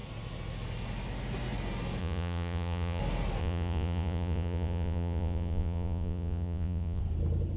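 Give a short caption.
Range Rover Sport's supercharged 5.0-litre V8 exhaust under throttle as the SUV drives through deep sand toward the camera, growing louder as it approaches, with the engine note rising and falling.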